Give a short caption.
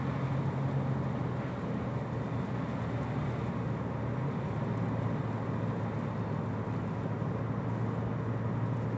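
Steady road and engine noise inside a car's cabin as it drives along a snow-covered highway, with a low hum underneath.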